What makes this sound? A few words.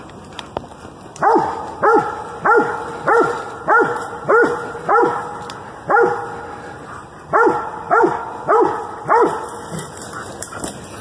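dog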